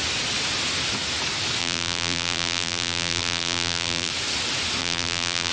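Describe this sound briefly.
Heavy rain falling steadily, an even hiss without thunder or other sounds.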